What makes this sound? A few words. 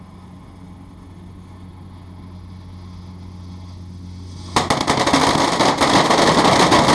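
firecrackers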